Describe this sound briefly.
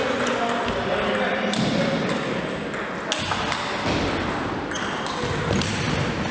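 Table tennis ball clicking back and forth off the paddles and the table in quick rallies, with people talking in the background.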